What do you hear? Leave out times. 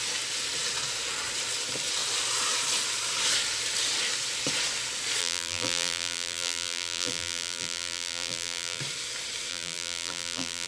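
A few scattered clicks and knocks of utensils.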